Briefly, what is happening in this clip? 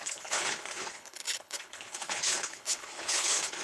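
A mailing package being ripped open by hand: about four short, crunchy tearing rips, the last ones the loudest.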